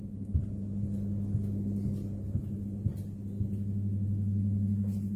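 A steady low electrical hum that grows louder about three and a half seconds in, with a few faint taps over it.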